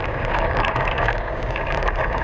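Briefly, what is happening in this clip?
Mountain bike ridden fast over a leaf-covered dirt trail: the knobby tyres crunch through dry leaves and dirt, with many small knocks and rattles from the bike, and wind on the microphone.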